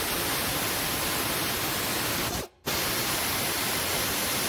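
Pneumatic air ratchet running on a long socket extension, a loud steady hiss of air that stops briefly about halfway through and starts again at once.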